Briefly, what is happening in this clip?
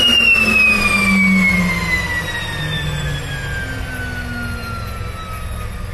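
Wren 54 model jet turbine running with a steady rushing roar and whine.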